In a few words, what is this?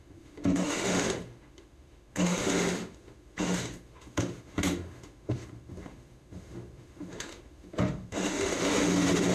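sewing machine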